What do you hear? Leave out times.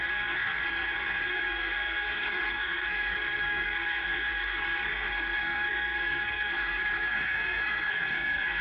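Dirt-track sportsman race car's engine heard from inside the car, running at an even, steady speed with a high whine.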